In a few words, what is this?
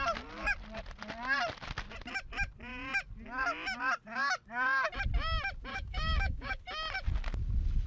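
goose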